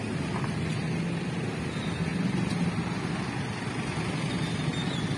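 Road traffic: a car and a light van driving slowly past close by, their engines running steadily.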